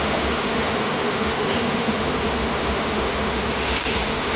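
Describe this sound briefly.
Honeybee colony humming steadily around an open, freshly disturbed hive.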